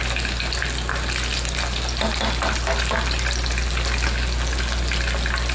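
Breaded chicken cutlet shallow-frying in hot oil in a skillet: steady sizzling with many small crackling pops.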